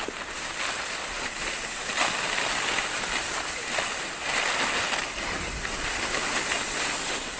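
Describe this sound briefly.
Skis sliding and scraping over groomed, tracked snow on a downhill run, the hiss swelling and fading with the turns.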